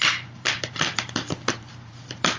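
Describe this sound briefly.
A deck of Romance Angels oracle cards being shuffled by hand: an irregular run of quick card flicks and slaps, a few of them louder.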